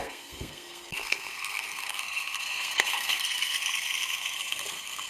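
Battery-powered toy train running along plastic track: a small electric motor whirring steadily from about half a second in, with a couple of sharp clicks. A short cry is heard at the very start.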